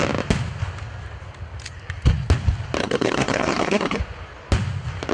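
A barrage of aerial firework shells bursting: deep booms overlapping with dense spells of sharp crackling, coming in three waves, the loudest boom a little before the middle.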